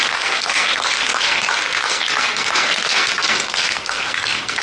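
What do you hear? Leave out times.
A large theatre audience applauding.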